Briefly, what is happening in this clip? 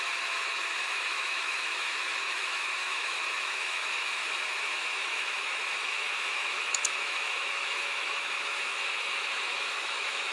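Steady cabin noise of a jet airliner in flight, engines and airflow running evenly.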